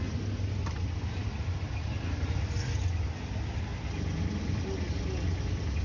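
Auto-rickshaw engine running with a steady low drone, heard from inside the open cab amid street traffic. A horn toot cuts off right at the start.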